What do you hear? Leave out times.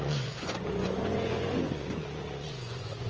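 Off-road side-by-side engines, a Polaris RZR among them, revving in repeated rising and falling surges as they climb steep, rocky ground, with occasional sharp knocks.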